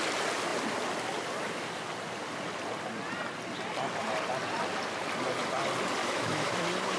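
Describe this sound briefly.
Shallow sea water washing and lapping as small waves roll in around a wading child's legs: a steady rushing wash that swells and eases.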